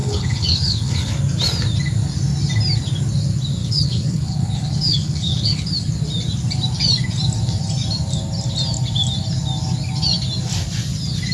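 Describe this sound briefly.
Rural ambience of many small birds chirping continuously in short high calls, over a low steady background rumble.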